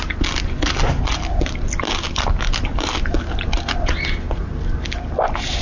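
Close-up mouth sounds of biting into and chewing a soft jelly ball: a fast, irregular run of wet clicks and smacks, several a second.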